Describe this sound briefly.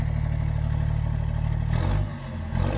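Truck engine cranked and catching.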